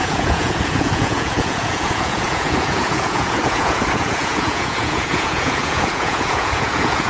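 River water rushing steadily over rock slabs, an even unbroken noise.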